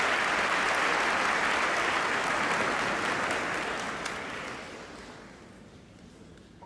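Audience applause that dies away over about five seconds into near quiet; the first piano notes come in right at the end.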